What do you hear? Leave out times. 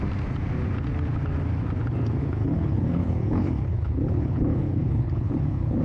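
Dirt bike engine running under way along a wet road, heard from the rider's helmet, with a steady noisy hiss over it.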